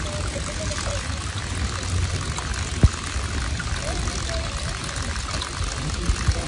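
A thin stream of water trickling from a metal pipe spout into a stone basin, over a low rumble on the microphone. Faint distant voices come and go, and there is a sharp click about two and a half seconds in.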